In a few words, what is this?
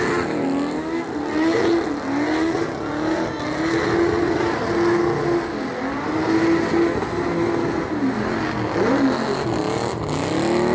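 car engine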